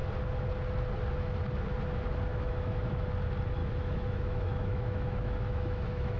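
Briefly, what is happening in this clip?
Adventure motorcycle engine running steadily while riding a dirt road, with a constant heavy rumble.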